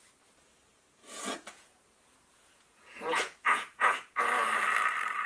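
A man's raspy villain laugh: a few short bursts, then a long drawn-out rasping hold near the end.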